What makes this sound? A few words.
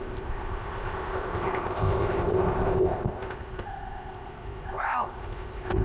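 human howl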